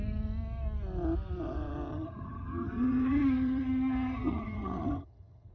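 Men's voices yelling in one long, drawn-out strained shout that wavers in pitch, over a low rumble, cutting off abruptly about five seconds in.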